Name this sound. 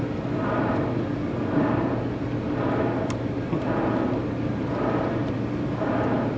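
motor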